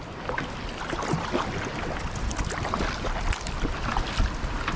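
Kayak paddle dipping and splashing in small, irregular strokes, with water lapping at the hull and wind rumbling on the microphone.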